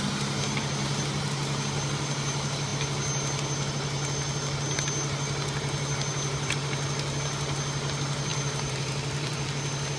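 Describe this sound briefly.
A truck's diesel engine idling steadily with a constant low hum, and a few sharp cracks from the burning log load.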